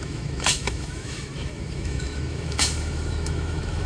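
Two sharp knocks about two seconds apart, over a low steady hum.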